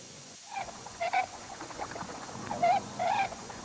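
Birds calling: a few short, wavering cries, repeated several times from about a second in.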